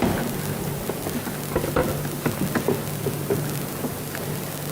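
Scattered faint clicks and taps of a laptop being handled and typed on at a lectern, a few sharper ones near the start and about two seconds in, over a faint steady low hum.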